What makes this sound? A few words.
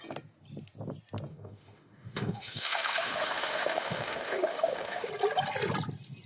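pouring water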